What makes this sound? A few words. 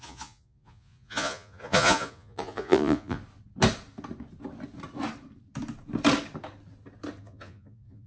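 typewriter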